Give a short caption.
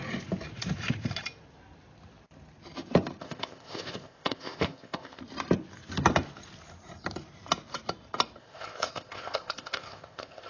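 Irregular metal clinks, taps and scrapes as hand tools pry, grip and pull parts out of the rusty housing of a Hitachi CB12VA2 saw being taken apart.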